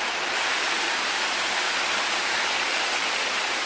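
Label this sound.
water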